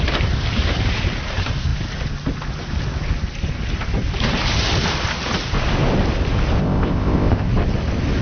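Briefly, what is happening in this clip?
Wind buffeting the onboard camera's microphone over the rush of water and spray from a foiling A-Class catamaran at about 22 knots.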